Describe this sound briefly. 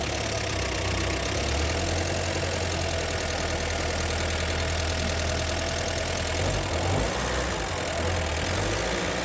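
UAZ-452 'Bukhanka' van's engine running at low revs as the van creeps forward onto a drive-on lift, a steady low hum.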